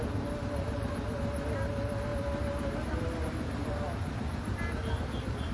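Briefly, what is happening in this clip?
Traffic in a stalled highway jam: engines running under a steady rumble, with vehicle horns honking repeatedly.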